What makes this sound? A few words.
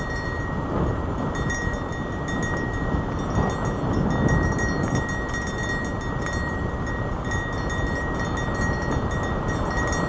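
wind noise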